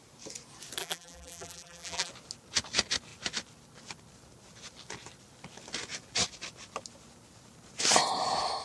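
Zip ties being fastened around a pole to hold a scraper: scattered small clicks and rattles, then a ratcheting zip lasting about a second near the end as a tie is pulled tight.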